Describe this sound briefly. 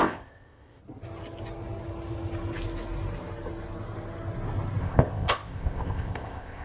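Plastic front bumper of a Mitsubishi Montero Sport being pulled and worked at the wheel-arch edge: a string of sharp plastic clicks and knocks as its clips are pried loose.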